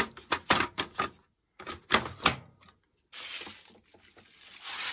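A quick run of sharp clicks and knocks from a washing machine being handled, then a steady hiss from about three seconds in that swells near the end.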